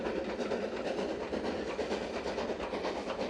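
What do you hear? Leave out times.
War Department Austerity 2-10-0 steam locomotive working a train, with the noise of its running and its wheels on the rails.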